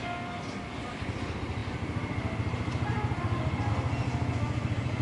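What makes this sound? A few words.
vehicle engine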